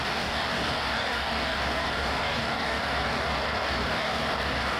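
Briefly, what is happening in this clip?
Tanker's marine diesel engine running hard with its propeller churning the water at the stern: a loud, steady low pulsing rumble under a rushing wash. The loaded ship is driving to break away from the quay it is held against by suction.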